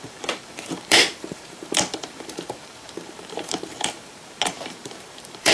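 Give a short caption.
Copper rivets being set: irregular sharp cracks and clicks of metal on a steel anvil block as the rivet posts are worked and clipped with end-cutting nippers.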